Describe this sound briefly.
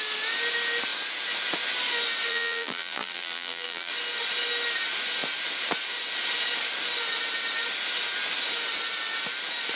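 Angle grinder running steadily with a cup brush scrubbing oxidation off a brass oil lamp: a constant high brushing hiss over the motor's steady whine.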